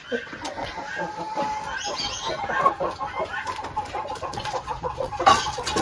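Flock of chickens clucking, many short overlapping calls, a little louder near the end.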